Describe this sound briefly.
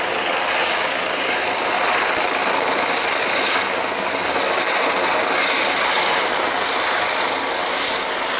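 Police helicopter flying overhead: a steady drone of its engine and rotor, swelling slightly now and then.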